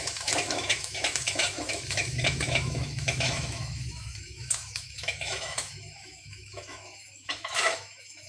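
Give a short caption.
Spatula stirring and scraping clam meat in a coated frying pan, with the oil sizzling and crackling.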